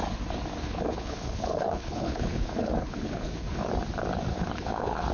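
4½-month-old Maine Coon kitten purring steadily while being stroked, a continuous low pulsing rumble.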